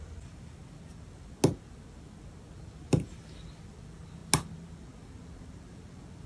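Three short, sharp clicks about a second and a half apart, from small tactile push-button switches on a breadboard being pressed to charge a capacitor and then discharge it through an LED.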